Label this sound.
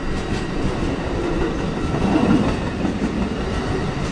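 passenger train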